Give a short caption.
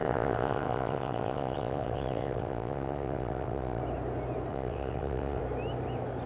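Crickets chirping in a continuous high-pitched trill, over a steady low hum and a dull background rumble that swells and fades a few times.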